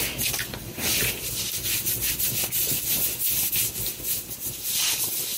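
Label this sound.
petting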